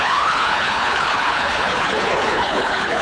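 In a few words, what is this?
laughter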